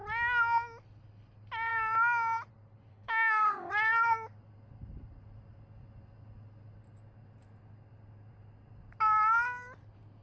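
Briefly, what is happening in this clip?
A domestic cat meowing repeatedly, recorded very close by a camera he wears himself. There are about eight meows, several in quick pairs.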